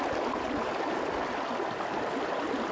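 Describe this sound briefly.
Fast, shallow river rushing steadily over a rocky riffle, a continuous wash of moving water.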